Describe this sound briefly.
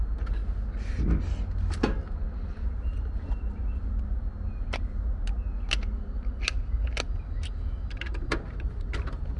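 Small irregular clicks, taps and rattles of hand tools and wire connectors being handled inside an air-conditioner control panel, over a steady low rumble.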